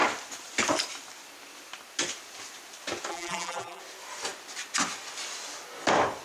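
Footsteps and light knocks on the wooden boards of a small timber barrel sauna, with a heavier wooden thump about five and a half seconds in.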